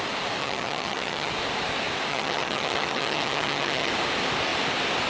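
Sea waves on the shore, heard as a steady rushing noise that grows slightly louder toward the end.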